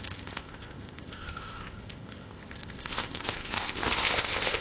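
Soft chewing of a Rice Krispie treat, then the foil-lined wrapper crinkling in the hand in a busy run of crackles for about a second near the end.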